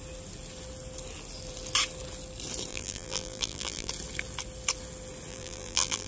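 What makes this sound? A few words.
garden hose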